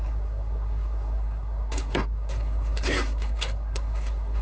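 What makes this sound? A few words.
handling knocks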